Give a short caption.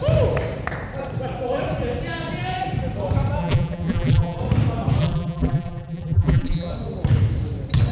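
Basketball bouncing on a hardwood gym floor during play, a series of sharp knocks, mixed with players' shouts echoing in a large sports hall.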